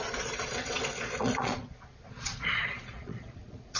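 Coffee slurped from a small ceramic cup, drawn in noisily with air as in a tasting, ending in a short sharp sound about one and a half seconds in. A fainter breath follows, and a light knock near the end as the cup is set down on the wooden table.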